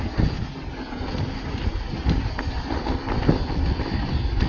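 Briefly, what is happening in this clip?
Mountain bike rolling fast downhill over a gravel track, heard from a bike-mounted camera: a steady rumble of tyres and wind with many rattling clicks and knocks from the chain and frame over bumps.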